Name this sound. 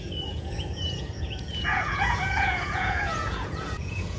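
rooster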